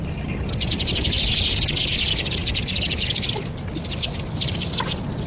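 A bird's rapid chattering trill, a dense run of fast clicks lasting about three seconds from half a second in, followed by a few short separate chirps near the end.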